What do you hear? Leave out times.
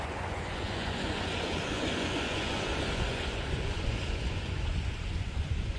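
Small waves washing up on a sandy beach, with wind buffeting the microphone.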